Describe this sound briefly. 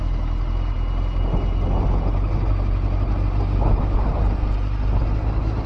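Honda CBR900 Fireblade motorcycle's inline four-cylinder engine running steadily while riding, with wind and road noise rushing over the microphone.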